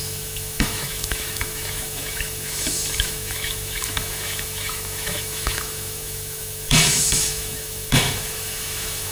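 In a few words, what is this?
spoon stirring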